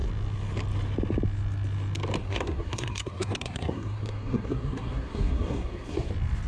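Hand rummaging in a backpack: rustling with a cluster of sharp clicks about two and a half to three and a half seconds in, over a steady low hum.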